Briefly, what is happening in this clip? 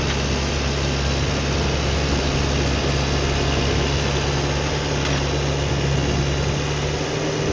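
CAT 304CR mini excavator's diesel engine running steadily.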